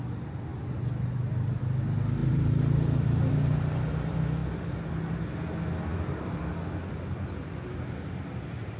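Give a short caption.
A motor vehicle passes close by.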